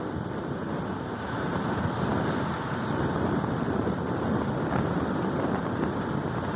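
Wind rushing over the microphone of a moving motorcycle, a steady noisy rumble with road and engine noise mixed in.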